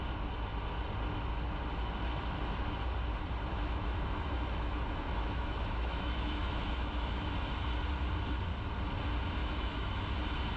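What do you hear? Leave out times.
Motorcycle under way on the road: steady engine and wind noise.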